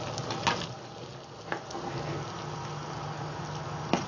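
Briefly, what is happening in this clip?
Pot of Japanese curry (pork, potato and carrot) simmering on the stove with a steady hiss as curry roux blocks are stirred in with a spoon. Scattered sharp knocks of the spoon against the pan come through it.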